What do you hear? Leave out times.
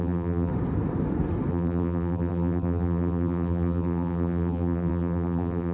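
Steady engine and airflow drone inside the cabin of an Airbus A320neo, strongest in the low range and unchanging throughout.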